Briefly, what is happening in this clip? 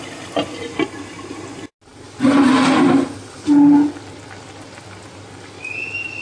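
Milk-based paneer bhurji gravy simmering and bubbling softly in a frying pan.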